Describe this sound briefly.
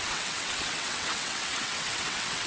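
Steady rushing of a mountain stream running over rocks in the gorge below.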